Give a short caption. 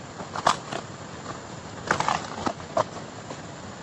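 Tough outer sheaths being torn off a freshly cut bamboo shoot by hand: a long series of short, irregular crackling rips, some coming in quick clusters.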